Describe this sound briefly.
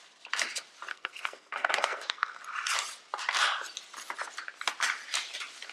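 Origami paper rustling and crinkling as hands fold and crease it, in quick irregular crackles, with two brief quieter pauses.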